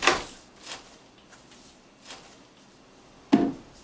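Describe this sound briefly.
Clothes being handled and dropped into a top-loading washing machine: fabric rustling, with a string of short plastic knocks and clatters from the laundry basket and the machine.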